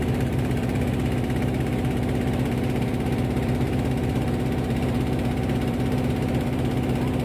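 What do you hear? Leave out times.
Boat engine running steadily while the boat is under way, an unchanging hum with no change in speed.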